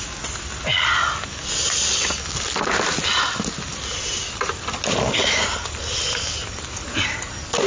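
Green bamboo sticks being pulled apart and handled, an irregular run of sharp knocks and cracks with rustling and scraping between them.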